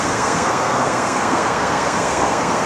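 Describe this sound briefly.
Four diesel locomotives heading a freight train, their engines working as they approach.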